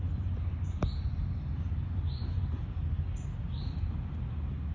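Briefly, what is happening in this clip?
Backyard birds chirping.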